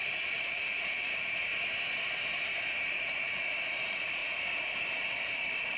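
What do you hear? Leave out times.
Steady, loud, high-pitched buzzing drone with a fainter lower hum beneath, unchanging throughout.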